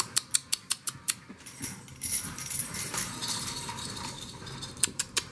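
French Bulldog puppies playing with toys: a run of quick, even clicks, about six a second, then a softer rustle, then another run of clicks near the end.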